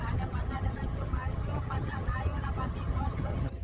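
A man talking over a steady low engine rumble. Both cut off abruptly just before the end.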